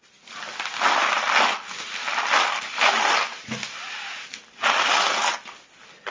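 Plastic bubble wrap being pulled open and scrunched by hand, making a loud crackling rustle in long bouts. Near the end come a few sharp clicks.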